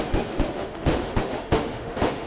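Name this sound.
fireworks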